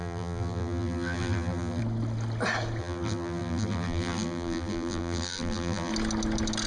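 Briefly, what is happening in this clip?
Water lapping against a kayak hull, with a few brief splashes.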